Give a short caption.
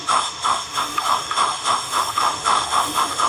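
Sound-decoder steam exhaust chuffs from a Bachmann OO gauge Caledonian Railway Class 812 model locomotive, played through its small onboard speaker as it runs.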